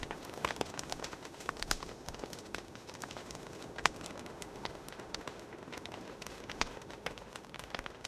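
Irregular crackling: many sharp clicks and pops at uneven intervals over a faint steady hiss, cutting off suddenly near the end.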